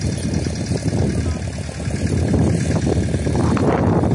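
Boat engine running steadily, a low rumble.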